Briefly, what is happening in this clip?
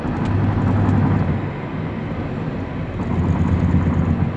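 Road noise of a moving car heard from inside the cabin.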